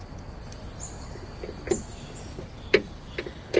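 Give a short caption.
Sharp clicks and knocks of Volvo XC90 bonnet gas struts being handled, their end fittings unclipped from and snapped onto the mounting studs.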